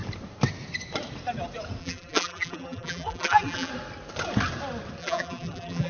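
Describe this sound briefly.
Badminton doubles rally.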